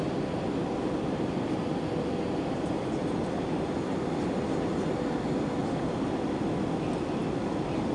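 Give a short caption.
Cabin noise inside an Airbus A321 on final approach: a steady rush of engine and airflow noise at a window seat over the wing, with a faint steady hum running through it.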